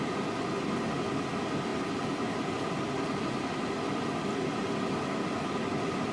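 Steady room noise: an even hiss with a faint hum underneath, unchanging throughout and with no distinct sounds.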